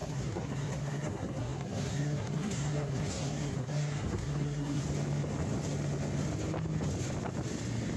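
1991 Johnson 20 hp two-stroke tiller outboard running steadily at full speed, with wind buffeting the microphone. The engine note drops a little about seven and a half seconds in.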